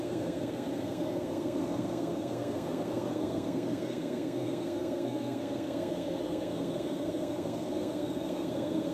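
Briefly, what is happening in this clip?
Gas forge burner running with a steady, unbroken rush while a knife blade heats in it to hardening temperature.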